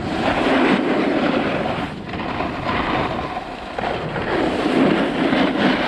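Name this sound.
snow sliding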